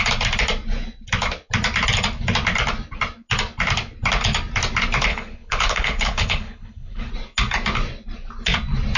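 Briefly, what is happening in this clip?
Fast typing on a YMDK Wings Alice-layout mechanical keyboard with Akko Jelly Black linear switches and Akko Neon keycaps: a quick, continuous clatter of keystrokes with a few short breaks.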